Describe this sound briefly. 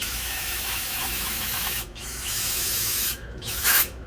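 Aerosol brake parts cleaner hissing steadily from its straw nozzle as it blasts dirt out of the drill holes of a brake rotor and caliper. The spray stops and restarts in short bursts.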